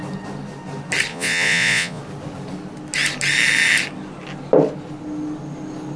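Electric drill fitted with a screwdriver bit run twice, about a second each time, working screws on a small motor's frame: each run is a short blip and then a steady whine. A sharp click follows a little before the five-second mark.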